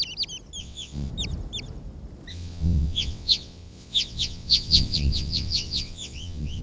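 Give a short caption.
Newly hatched red-legged partridge chicks peeping in the nest.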